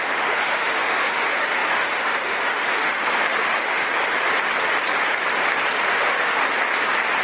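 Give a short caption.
An audience applauding: many hands clapping in a dense, steady patter that neither builds nor fades.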